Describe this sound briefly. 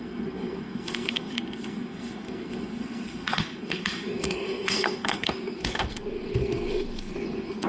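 A gold-foil Goldback note being handled, bent and creased by hand.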